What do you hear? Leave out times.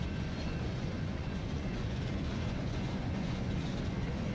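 Empty open-top coal gondolas of a freight train rolling past: a steady, loud rumble of steel wheels on rail with clickety-clack over the rail joints, and a faint steady high-pitched ringing above it.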